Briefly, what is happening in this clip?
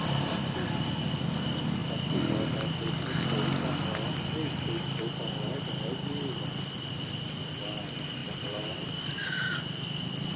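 Night insect chorus.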